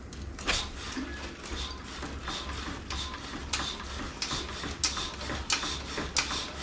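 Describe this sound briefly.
The front forks of a Royal Enfield Interceptor 650, fitted with new YSS springs, are pumped up and down by hand on the handlebars to test the suspension.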